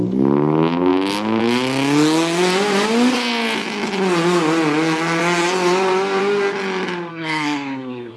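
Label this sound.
car engine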